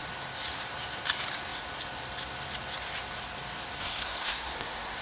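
Mostly near silence, with a few faint clicks and taps of a stack of trading cards being handled and set down on a wooden table; the plainest tap comes near the end.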